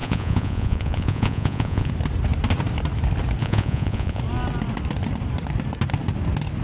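Fireworks display: a dense run of sharp bangs and crackles over a continuous low rumble, with indistinct voices of onlookers beneath.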